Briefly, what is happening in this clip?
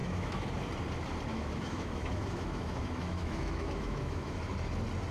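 Motorcycle engines idling together, a steady low rumble.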